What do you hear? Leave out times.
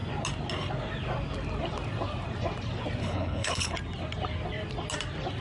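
Metal spoon clinking sharply against a ceramic bowl several times while sauce is stirred in it, with chickens clucking in the background.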